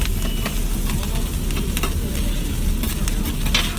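Chopped kokoreç (lamb intestines) sizzling on a flat-top griddle, with a metal spatula scraping and clicking against the plate several times as it is stirred, the sharpest clink near the end, over a steady low rumble.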